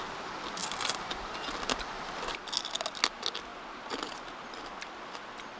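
Cooked crab being broken apart and eaten by hand: scattered crackles and crunches of shell in a few short clusters, the sharpest snap about three seconds in.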